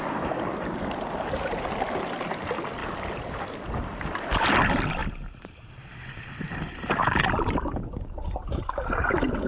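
Sea water splashing and washing at the water's edge, with a loud splash about four and a half seconds in. After it the sound turns muffled and dull as the microphone goes under the water, with irregular gurgling and sloshing.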